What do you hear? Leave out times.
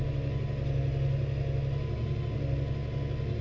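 New Holland T6030 tractor's diesel engine running steadily, heard from inside the cab.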